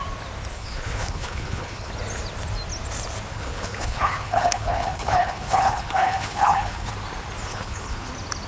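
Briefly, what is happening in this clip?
A dog barking faintly in the distance.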